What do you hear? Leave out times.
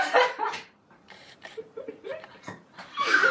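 A young man and woman laughing hard together.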